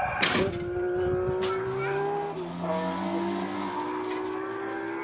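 Motor of a Euro Quad children's ride-on quad bike whining steadily as it drives, its pitch shifting about two and a half seconds in. A sharp knock sounds about half a second in, and a lighter one a second later.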